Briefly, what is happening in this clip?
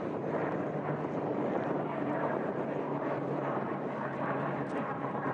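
Pilatus PC-12's single Pratt & Whitney PT6A turboprop engine at climb power just after takeoff: a steady drone with a low propeller hum.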